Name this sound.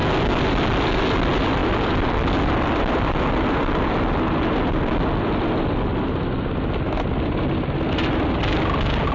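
go-kart engine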